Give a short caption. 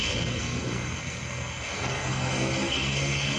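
A motor vehicle's engine running close by, its pitch shifting up and down.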